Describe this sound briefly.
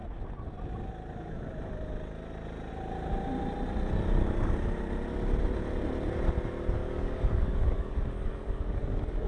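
Go-kart engine running hard on track, its pitch rising and falling as the kart accelerates and slows for corners, over a heavy low rumble.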